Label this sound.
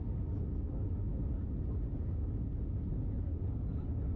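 airliner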